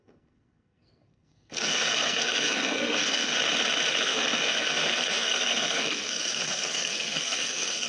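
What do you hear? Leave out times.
A few light clicks.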